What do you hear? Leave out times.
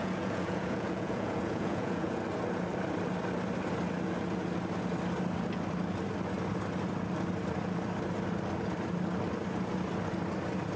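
Pitts biplane's piston engine and propeller running steadily, heard from inside the cockpit.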